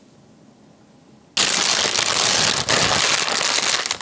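Thin plastic piping bag, filled with batter, crinkling as it is handled and gathered at the top, starting suddenly about one and a half seconds in.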